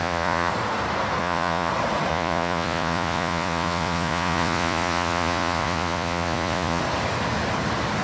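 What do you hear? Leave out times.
Steady outdoor city din, the wash of road traffic around an elevated rail station.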